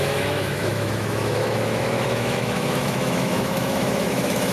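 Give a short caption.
Mercedes-Benz S65 AMG twin-turbo V12 at full throttle on a drag-strip pass, its pitch climbing through each gear.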